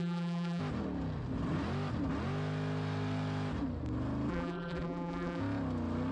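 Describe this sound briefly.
Formula Offroad racing buggy's engine revving hard and unevenly as it climbs a steep hill, heard loud from an in-car camera, its pitch rising and falling with the throttle.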